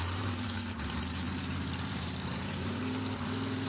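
Mud-racing truck engines running loud and steady, a low even drone with a slight rise in pitch about three seconds in.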